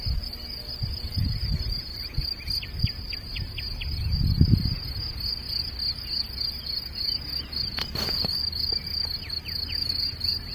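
Crickets chirring in a steady, pulsing high trill throughout, over a gusty low rumble that is strongest about four and a half seconds in. A brief sharp click comes near the middle.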